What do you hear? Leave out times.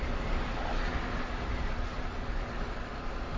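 Motorcycle riding at steady speed: heavy wind noise on the microphone over a steady engine hum, with no change in pace throughout.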